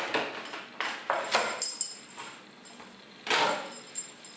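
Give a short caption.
Stiff plastic blister packaging on a card backing being handled and pulled open: a series of short, irregular crackles and clacks, with quieter rustling between them.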